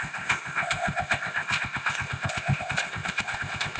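A small engine running steadily with a fast, even putter of about ten beats a second.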